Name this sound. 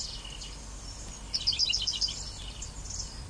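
animal calls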